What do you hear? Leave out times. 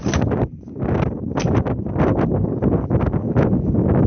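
Wind buffeting the microphone, with irregular clatter and knocks from a plastic toilet cassette being handled and pushed back into its locker.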